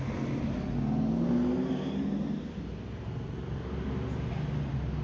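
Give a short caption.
City street traffic: a steady low rumble.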